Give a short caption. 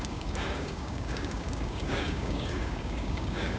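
Low, steady rumble of a battlefield after the fighting has stopped.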